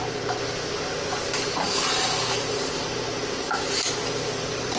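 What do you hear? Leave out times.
Scattered light metallic clicks and clinks of a pistol and its small parts being handled in a rotating pistol vise stand, about a dozen over the stretch, over a steady low hum.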